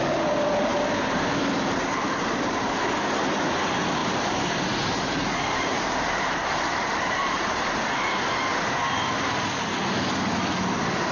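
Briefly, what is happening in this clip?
A freight train hauled by an ÖBB Taurus electric locomotive, carrying lorries on low-floor wagons, running past with a steady rumble of wheels on rail and occasional faint wheel squeal.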